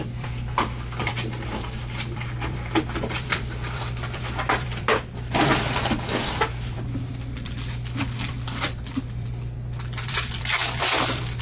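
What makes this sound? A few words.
card packs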